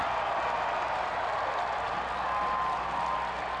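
Hockey arena crowd cheering and applauding just after a goal, a steady wash of noise with no single standout sound.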